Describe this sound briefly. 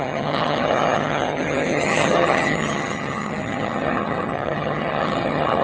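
SpiceJet Boeing 737's twin jet engines at takeoff power during the takeoff roll.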